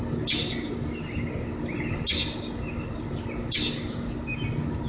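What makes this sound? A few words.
blue jay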